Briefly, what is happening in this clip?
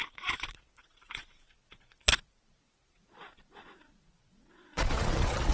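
Underwater camera trolled on a fishing line: scattered crackles and clicks of water and housing noise.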